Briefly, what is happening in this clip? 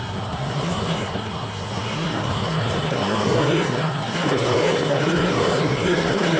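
Holden Colorado RG ute's engine working under load as it crawls over rock ledges, the revs rising and falling again and again as the throttle is fed in and eased off.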